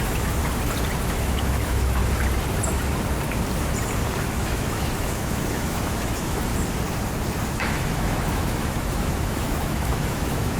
La Rochefoucauld, Paris, France - Street cleaning
People are cleaning street, early on the morning. Water is flowing everywhere from drains.